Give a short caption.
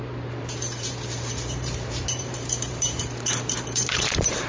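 A small dog moving about up close.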